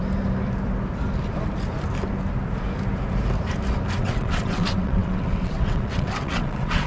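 A 9-inch fillet knife scraping and slicing along a fish fillet on a plastic fillet table, in a series of short strokes from about halfway through, over a steady low hum.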